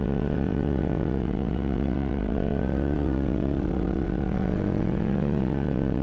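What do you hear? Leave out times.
Yamaha 686 cc single-cylinder ATV engine running steadily in four-wheel drive through thick mud, its pitch rising and falling a little with the throttle.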